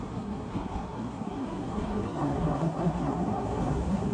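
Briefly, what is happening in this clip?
JR 381 series electric multiple unit running past on the track.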